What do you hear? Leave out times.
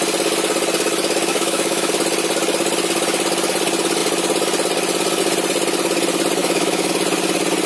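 Homemade table saw ripping a long slab of old mahogany, its power unit running steadily under the cut.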